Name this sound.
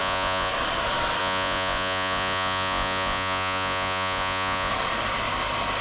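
hair dryer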